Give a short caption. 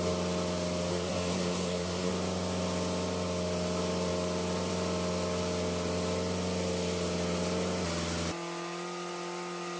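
Fishing boat's engine running steadily.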